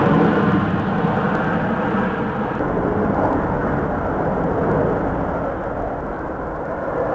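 Roar of Blue Angels jets that have just passed overhead: a rumbling jet noise that slowly fades, then swells again near the end.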